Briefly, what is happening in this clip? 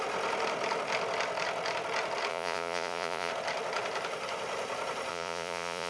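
Milling machine taking a light five-thousandths facing cut: the spindle runs with a steady hum while the cutter makes a rapid, even ticking as it chips the metal.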